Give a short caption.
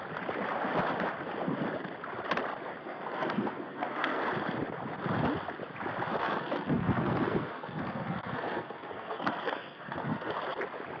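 Someone wading through shallow water and reeds: irregular splashing and swishing of stems against body and microphone, coming in uneven surges.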